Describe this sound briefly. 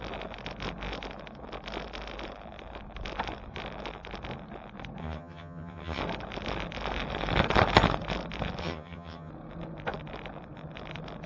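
Riding noise from a bicycle on the move: wind rushing over the microphone and steady road rumble, broken by many small rattles and clicks.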